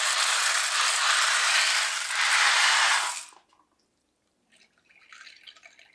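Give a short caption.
Dry elbow macaroni poured from a cardboard box into a ceramic baking dish.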